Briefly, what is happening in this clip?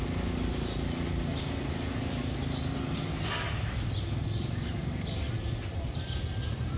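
Small birds chirping over and over in short, high, falling chirps, over a steady low background rumble.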